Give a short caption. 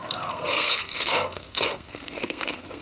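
Close-miked chewing and biting of cheesy shepherd's pie: soft mashed potato, ground beef and melted cheese, with wet mouth smacks and some crunch from the crisped cheese crust. The sounds come as a continuous, irregular stream of clicks and squelches.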